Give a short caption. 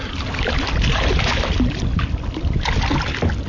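Water splashing and knocks against a kayak while a big hooked smallmouth bass is brought up to the boat.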